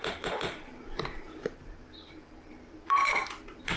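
A metal measuring cup knocking and scraping against a plastic flour container and a metal sieve as flour is scooped and tipped in: a quick run of small clicks and knocks, then a louder clink with a short ring about three seconds in.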